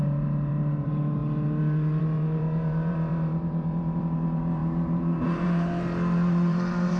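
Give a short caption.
Honda Civic EK4's naturally aspirated 1.6-litre VTEC four-cylinder, heard from inside the cabin, running hard at highway speed with a steady drone.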